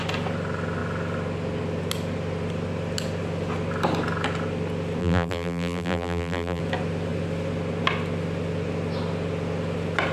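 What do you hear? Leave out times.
Light clicks and taps of a cordless drill's gearbox, chuck and plastic housing being handled and fitted together, over a steady background hum.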